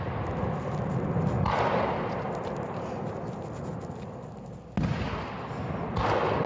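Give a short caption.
Aerial firework shells bursting.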